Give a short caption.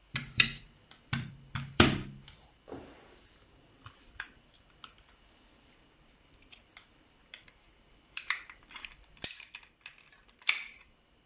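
Small clicks, scrapes and taps of a KJW MK1 airsoft pistol being taken apart by hand: an allen key working the screws and the metal and plastic parts being handled and set down.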